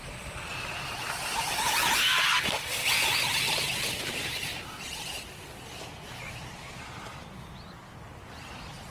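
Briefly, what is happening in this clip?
Losi 1/4-scale electric brushless RC motorcycle driving over rough grass.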